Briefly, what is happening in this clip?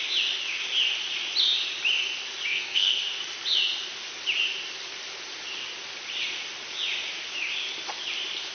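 Dawn chorus of forest birds.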